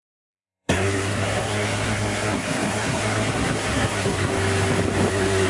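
Motorboat engine running steadily with wind noise on the microphone. The sound drops out completely for under a second near the start, then the steady engine hum resumes.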